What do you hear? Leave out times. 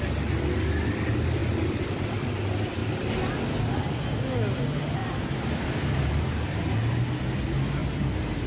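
Busy city street ambience: a steady low rumble of traffic with indistinct voices of passers-by.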